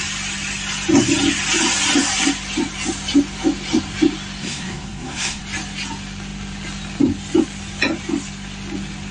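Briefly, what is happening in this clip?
Metal spatula scraping and stirring masala in a hot kadai, in quick repeated strokes.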